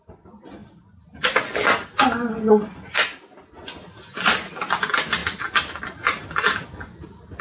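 Paper planner pages and sticker sheets being handled and pulled off their plastic binding discs: a run of sharp clicks and crackling rustles starting about a second in and continuing to near the end.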